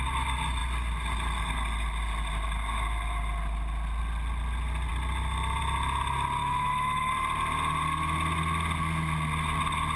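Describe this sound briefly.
Go-kart engine accelerating along the straights.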